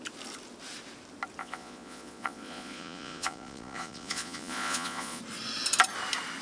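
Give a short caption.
A string of sharp clicks, clanks and short rustling bursts from camping gear being handled.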